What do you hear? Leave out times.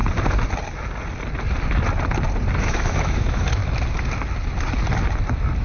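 Mountain bike descending a dirt trail at speed: wind buffeting the microphone and a steady rumble of tyres over the dirt, with scattered sharp knocks and rattles from the bike over bumps.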